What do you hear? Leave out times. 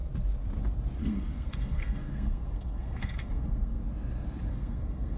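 Metal mounting brackets and a laptop-stand arm being handled and set against a car seat, giving scattered clinks and knocks over a steady low rumble.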